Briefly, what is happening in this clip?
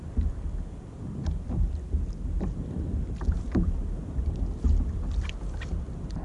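Wind buffeting the microphone of a camera mounted on a sea kayak, a gusting low rumble, with water slapping against the hull in scattered sharp clicks.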